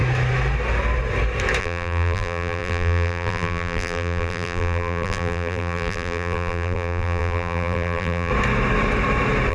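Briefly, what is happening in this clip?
A tank's engine running loud and steady, heard up close from a camera mounted on the tank itself.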